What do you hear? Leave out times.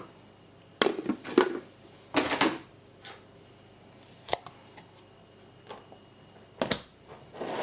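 Drinking glasses handled on a kitchen countertop: a string of short knocks and clinks as they are set down and moved.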